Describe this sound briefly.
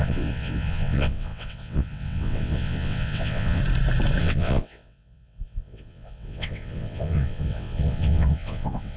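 Water noise heard underwater: a low rushing and gurgling with many scattered clicks and crackles.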